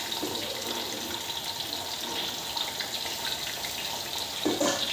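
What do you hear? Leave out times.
Indian mackerel frying in hot oil in an aluminium wok: a steady hissing sizzle that grows louder as more fish go in, with a couple of sharp spits from the oil.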